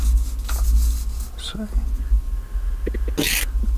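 A low steady microphone hum with a few faint clicks, then one short, sharp breathy burst from a person about three and a half seconds in.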